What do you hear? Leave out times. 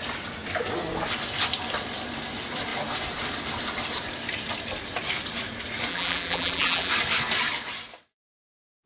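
Kitchen tap running water into a sink over the plastic parts of a Nutribullet juicer as they are rinsed and scrubbed with a dish brush, with small knocks and clicks of the parts being handled.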